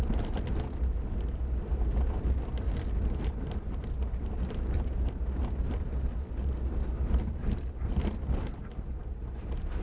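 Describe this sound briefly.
Suzuki Jimny driving along a rough gravel track, heard from inside the cab: a steady deep rumble of engine, tyres and body, with frequent short knocks and rattles as it jolts over the uneven surface.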